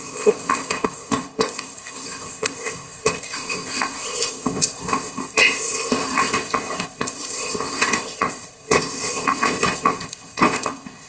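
A spoon stirring and scraping chicken and spice masala in a metal cooking pot, with irregular clicks and knocks of the spoon against the pot, the sharpest coming every second or two. The spices are being fried down with a little added water.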